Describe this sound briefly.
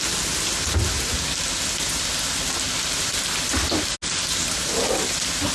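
Chopped onion frying in olive oil in a pan: a steady sizzle, with a few short knocks and pops now and then.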